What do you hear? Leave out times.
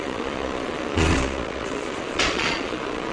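Metal knocks and clinks on the steel cabinet of an LG front-loading washing machine as its transit bolts, which hold the drum fixed for transport, are taken out from the back. A couple of light clicks.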